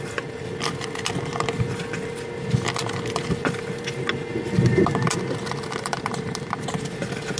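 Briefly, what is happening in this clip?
Small pieces of cut stained glass clicking and clinking against one another as mosaic sections are handled and laid down.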